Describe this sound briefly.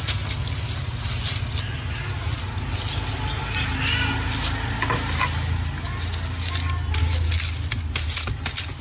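Knife slicing firm green mangoes by hand: a few scattered cuts.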